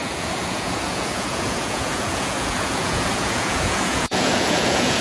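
A small waterfall on a mountain stream splashing over rocks: a steady rush of water that grows slightly louder, with a brief dropout about three and a half seconds in.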